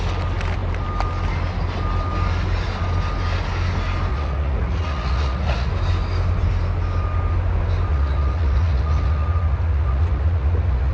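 A vehicle's reversing alarm beeping steadily at about one high beep a second, over a constant low rumble and rush of noise.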